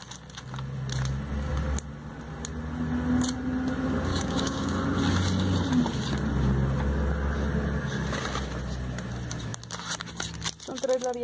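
Low engine rumble of a passing vehicle, building over a few seconds and fading away near the end, with light plastic crinkles and clicks.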